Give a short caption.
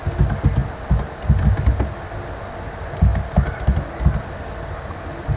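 Typing on a computer keyboard.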